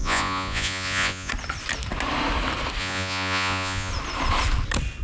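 Scattered sharp cracks of airsoft gunfire over a steady outdoor hiss: several in the first couple of seconds, and the loudest crack just before the end.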